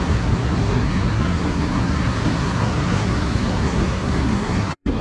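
Steady rushing noise of surf and wind at the shore, even and unbroken, cutting out for an instant about four and a half seconds in.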